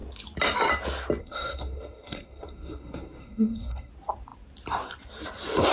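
Close mouth sounds of a person chewing food, with a few crisp crunching bites about half a second in and quieter chewing after. A louder rush of noise comes near the end.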